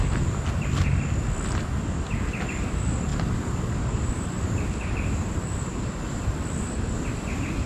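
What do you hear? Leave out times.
Insects trilling steadily at a high pitch.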